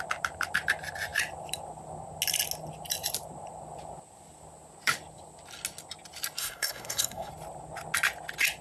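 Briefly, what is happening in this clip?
Small plastic toy containers clicking and rattling as they are handled and opened, with little metal charms clinking as they are tipped out onto slime.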